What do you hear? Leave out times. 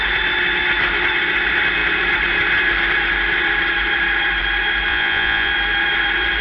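Sportsman dirt-track race car's engine running on track, heard from the cockpit as a loud, steady, high-pitched drone.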